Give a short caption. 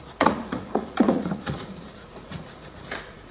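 Plastic air box cover of a Polaris Sportsman 450 ATV being set back onto the air filter housing by hand.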